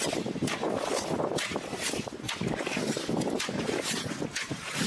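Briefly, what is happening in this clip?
Hoe chopping and scraping into wet river sand and gravel.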